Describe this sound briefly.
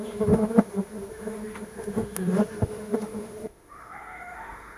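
Stingless bees (cherutheneecha) buzzing in a steady hum around their opened, disturbed nest, with scattered small clicks.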